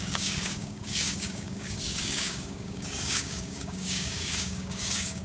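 A hand scraping and digging through wet beach sand: a series of soft, uneven scrapes and squishes, over a steady low hum.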